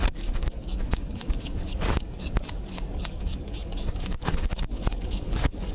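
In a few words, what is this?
nail buffer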